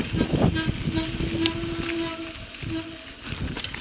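Mountain bike rolling down a dirt trail, tyres rumbling and the bike rattling with sharp clicks, while the brakes squeal in a steady low tone that holds for about two seconds, breaks off, and returns briefly near the end as the rider slows on the descent.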